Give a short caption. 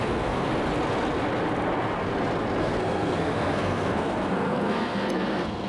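Mark VII SoftWash XT rollover car wash in its soft-wash brush pass: spinning cloth brushes scrubbing across the car's body and windows amid water spray, a steady dense rush heard from inside the car.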